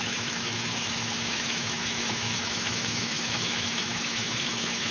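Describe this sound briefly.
Salmon fillets sizzling as they pan-fry in oil in a frying pan.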